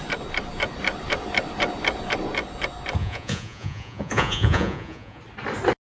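Clock ticking fast and evenly, about four ticks a second, for about three and a half seconds. Then come a few dull thumps of a door being pushed and opened, and the sound cuts out to silence shortly before the end.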